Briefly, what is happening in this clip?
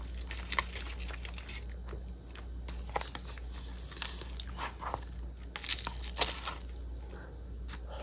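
Eating sounds: crisp crunching and chewing of a rice bowl topped with nori, coming on and off, with a wooden spoon scraping and knocking in a plastic bowl.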